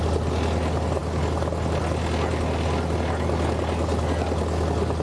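Cessna 172's piston engine and propeller running at low power, heard from inside the cockpit as a steady low drone.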